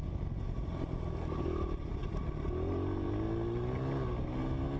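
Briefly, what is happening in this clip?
Dirt bike engine under way, its pitch climbing and falling with the throttle, with a couple of sudden drops in pitch between climbs, typical of gear changes.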